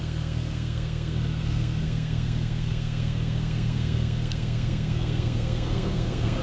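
Water Wizard 1.0 touchless car wash running, heard from inside the car's cabin: a steady low hum of the machine with water spraying over the car.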